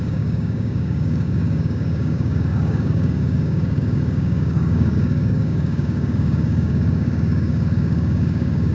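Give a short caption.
Harley-Davidson Tri-Glide trike's V-twin engine running steadily on the road.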